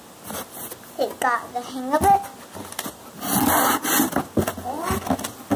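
A child's quiet voice in short sounds, with a scraping rustle of cardboard a little past halfway as she climbs into a large cardboard box.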